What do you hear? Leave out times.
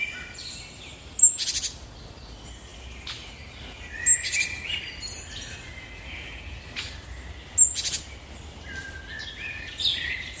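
Several birds calling and chirping.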